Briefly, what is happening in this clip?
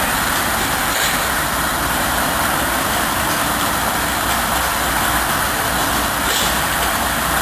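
Steady rumble of moving heavy vehicles.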